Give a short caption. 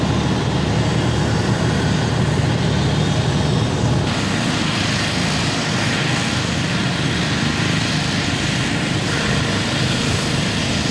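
Medical helicopter running, a loud steady noise with a low hum underneath; its tone shifts a few times.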